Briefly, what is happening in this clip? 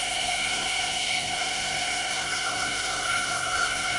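Cordless drill motor whining as it spins a Teflon pulley, its pitch rising and dipping a few times before it settles.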